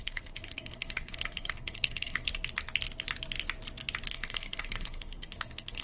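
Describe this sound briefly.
Continuous typing on an OC-62 mechanical keyboard with lubed Cherry MX Black linear switches, a full aluminum plate and GMK ABS keycaps: a dense, unbroken stream of keystroke clacks at an even pace.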